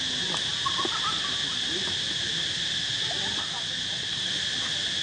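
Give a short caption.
Steady, unbroken drone of insects, with a few faint short chirps scattered over it.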